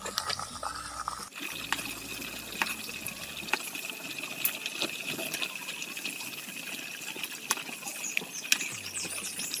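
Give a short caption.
Whole chicken deep-frying in a pan of hot oil, the oil bubbling and sizzling.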